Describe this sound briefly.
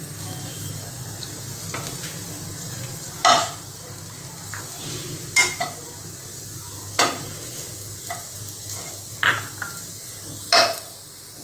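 Spinach noodles and chilies stir-frying in a wok with a faint steady sizzle, stirred with a metal spatula.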